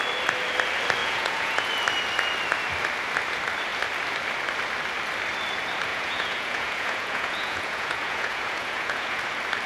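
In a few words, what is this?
applause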